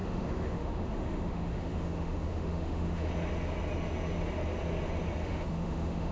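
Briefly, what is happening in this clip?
MAN 4x4 truck's diesel engine running while driving, a steady low drone over road noise.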